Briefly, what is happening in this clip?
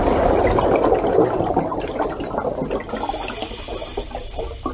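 Water sound.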